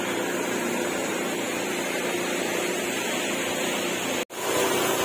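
Steady machine hum and hiss with a faint low drone, cutting out for an instant near the end before carrying on.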